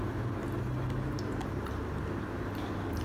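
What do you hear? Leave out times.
Chopsticks clicking and scraping lightly against the inside of a clear plastic bowl while picking up the last bits of noodles, several separate small ticks over a steady low hum.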